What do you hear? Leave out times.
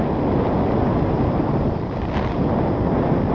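Wind buffeting the microphone of an action camera held out in the airflow of a paraglider in flight.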